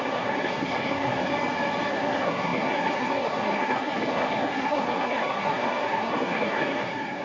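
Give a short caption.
Steam-hauled passenger train passing at speed: LNER A1 Pacific No 60163 Tornado and its coaches rushing by on the main line.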